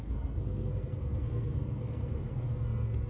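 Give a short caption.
Heavy goods lorry's diesel engine running under way, heard from inside the cab as a steady low drone with road rumble.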